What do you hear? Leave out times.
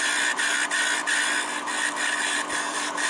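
Wood lathe running with a steady motor hum while a skew chisel cuts a spinning spindle of pale wood.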